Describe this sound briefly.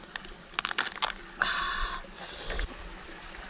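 Cooked river crab being cracked and pulled apart by hand.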